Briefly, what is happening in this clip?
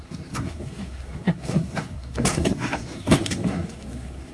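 Boxing gloves landing punches, and feet moving on wooden decking, during sparring: a run of sharp thuds at irregular intervals.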